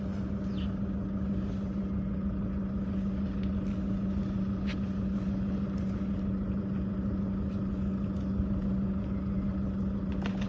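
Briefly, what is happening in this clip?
Low, steady hum of an idling vehicle engine, with a few faint snaps as an elephant works at a tree.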